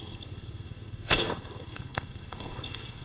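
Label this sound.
fish flopping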